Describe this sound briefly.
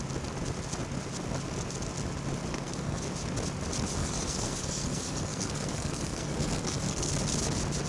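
Motorcycle engine running steadily at cruising speed, under heavy wind rush over the microphone and the hiss of rain and spray on a wet road.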